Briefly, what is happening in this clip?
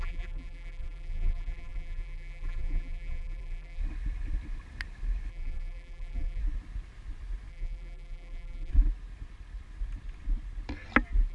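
Footsteps over loose stones along a shallow rocky creek, heard as irregular low thumps and rumble on a walking GoPro's microphone. A few sharp crunches come through.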